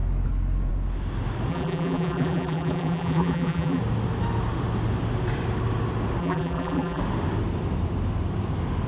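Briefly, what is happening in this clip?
A diesel truck engine idling steadily in an echoing service bay.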